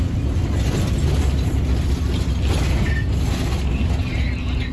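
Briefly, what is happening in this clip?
Cabin noise inside a moving minibus: a steady low engine and road rumble with irregular rattling from the body and fittings.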